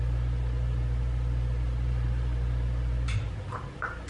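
A steady low hum, the kind an appliance, fan or air conditioner gives, that cuts off suddenly about three and a half seconds in, followed by a few soft clicks.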